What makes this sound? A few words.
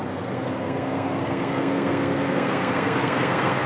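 truck horn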